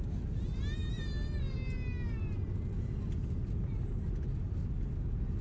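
Steady low rumble inside the cabin of an Airbus A330-300 rolling on the ground just after landing, with the wing spoilers still raised. About a second in, a short high-pitched cry rises, wavers and falls over roughly two seconds.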